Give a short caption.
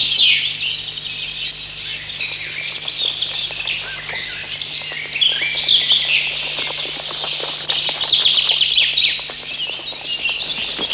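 Songbirds singing in a dense chorus of chirps and trills that swells and fades in waves, over a steady low hum.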